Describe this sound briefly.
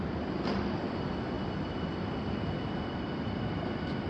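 Tokyu 5050-series electric commuter train pulling out of a station, a steady rumble of motors and wheels on the rails.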